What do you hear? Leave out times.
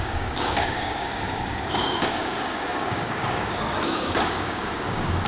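Squash rally.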